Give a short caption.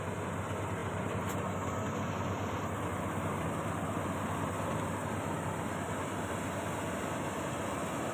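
Marksan K-BOS MS-1200 crawler combine harvester running steadily under load while harvesting wheat.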